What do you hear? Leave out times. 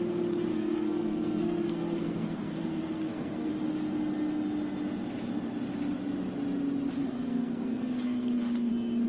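Scania N113CRB city bus's 11-litre straight-six diesel heard from inside the saloon: the engine runs under load.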